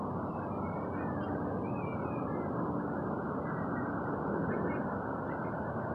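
Steady low roar of distant engine noise, with a few faint high chirps above it.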